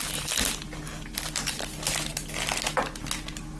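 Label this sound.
wrapper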